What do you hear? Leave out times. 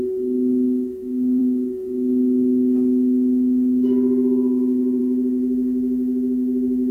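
Two crystal singing bowls ringing together, a low and a higher steady tone held throughout.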